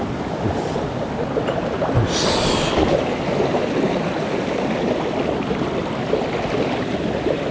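Shallow mountain stream running over rocks, a steady rush of water close to the microphone, with a brief hiss about two seconds in.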